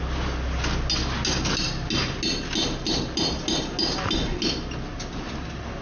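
Hammer blows striking with a metallic ring, a steady run of about three strikes a second that fades to a few lighter taps near the end.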